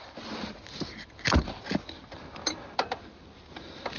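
Handling noise from a phone camera being moved: a few scattered knocks and clicks, the loudest about one and a half seconds in.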